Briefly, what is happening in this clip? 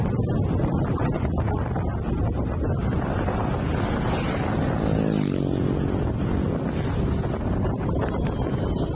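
Wind buffeting the microphone over the steady rumble of a vehicle travelling along a road.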